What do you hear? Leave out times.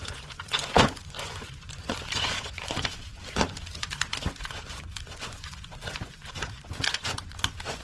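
A Satsuki azalea's root ball being torn apart by hand and raked with a small hand claw cultivator.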